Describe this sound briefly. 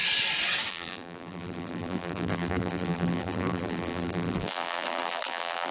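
A 15-amp Black & Decker angle grinder grinding steel, taking the dross off a plasma-cut edge.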